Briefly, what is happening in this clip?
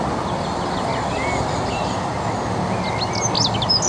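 Dunnock singing.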